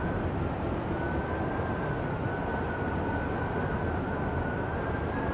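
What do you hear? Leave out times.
Strong wind, about 80 km/h, blowing hard on the microphone: a loud, steady rush with a thin, high, steady whistle running through it.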